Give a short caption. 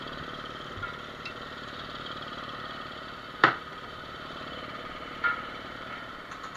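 Steady hum of a running motor.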